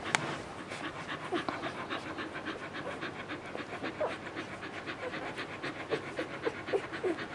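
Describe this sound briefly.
Nursing Australian Shepherd mother dog panting rapidly and evenly, close up.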